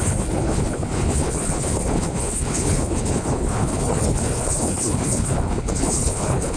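Train running along the track, heard from the moving train itself: a steady, dense rumble of wheels on rails, with wind rushing past the microphone.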